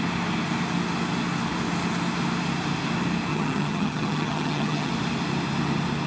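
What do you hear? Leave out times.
New Holland CX8080 combine harvester running steadily while cutting winter oats: a continuous engine drone with steady high whining tones over it.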